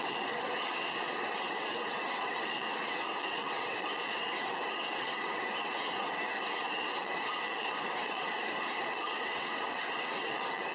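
300 hp Miller Improved stationary gas engine running at speed, a steady mechanical clatter with faint regular ticking and a steady high whine over it.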